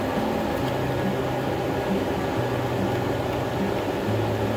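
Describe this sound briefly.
A small laser-cut master piece being sanded down by hand on a sheet of sandpaper, rubbed back and forth in quick, continuous strokes.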